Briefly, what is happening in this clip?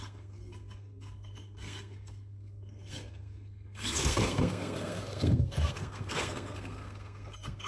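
Electric radio-controlled car with a brushless motor, driven in several short bursts of throttle with a drill-like whine.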